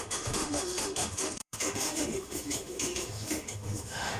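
Quick, irregular scratching and clicking of a utility knife blade working against the floor around a pipe, several strokes a second, broken by a momentary gap about one and a half seconds in.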